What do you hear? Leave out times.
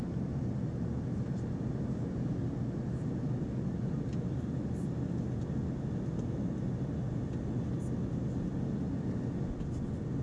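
Steady cabin drone of an Embraer 145 regional jet in flight: its two rear-mounted turbofans and the airflow over the fuselage make a low, even hum.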